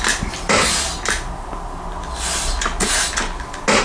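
Mostly quiet, with a few light clicks and one sharper tap about three-quarters of a second in: a straight razor being handled while it is rinsed after honing on a water stone.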